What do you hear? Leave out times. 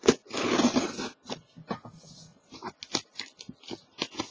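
Heavy-duty packing tape being torn and picked at on a cardboard mailing box, with scattered sharp crackles and taps.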